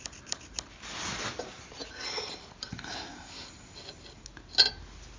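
Pencil scratching short marks on a wooden board beside a steel ruler, faint, with a few light clicks at first and a sharper tap near the end.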